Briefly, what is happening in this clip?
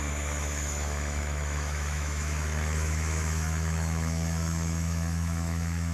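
Cessna 208B Caravan's single Pratt & Whitney PT6A turboprop running as the plane taxis.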